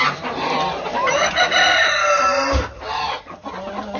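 A chicken flock clucking, with a long crow from a rooster starting about a second in.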